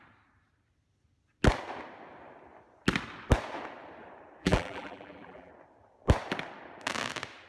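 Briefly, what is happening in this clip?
A multi-shot aerial firework, the 'Demon' by Pyro Demon Fireworks, firing shot after shot.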